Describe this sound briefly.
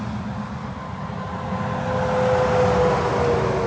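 Heavy semi-trailer trucks passing one after another on a motorway, about four in turn. Each swells and fades.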